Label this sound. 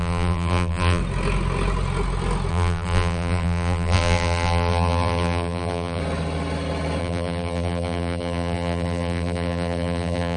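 tractor engine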